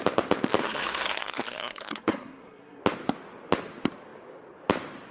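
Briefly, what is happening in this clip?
Röder 'Let's Fetz' 146-shot compound firework cake firing.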